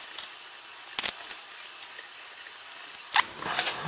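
Small sharp clicks of metal parts being handled: nuts going onto the standoffs of a drone's flight-controller stack. A doubled click about a second in and another a little after three seconds, with faint handling rustle after it.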